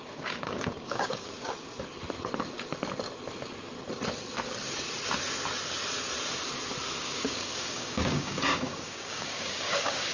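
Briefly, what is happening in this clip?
Sugar syrup caramelizing and bubbling in a large aluminium pot, stirred with a metal ladle.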